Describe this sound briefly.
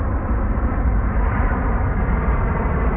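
Large four-engine military jet transport passing low overhead, its jet engines making loud, steady noise with a faint whine that slowly shifts in pitch. It is flying low on a touch-and-go practice circuit.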